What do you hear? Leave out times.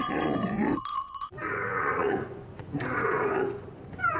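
Camels calling.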